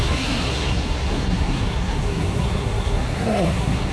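Busy road traffic: a steady rumble of passing cars and motorbikes.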